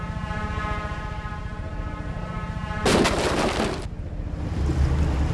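Drone's propellers humming steadily, then a loud clattering crash about two and a half seconds in as the drone is deliberately crash-landed into the boat, after which the hum stops.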